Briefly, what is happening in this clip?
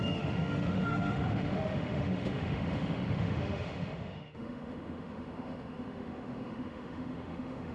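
Bulleid West Country class steam locomotive 34007 'Wadebridge', a three-cylinder engine, passing with a train of coaches: rapid, regular beats over the rumble of the train.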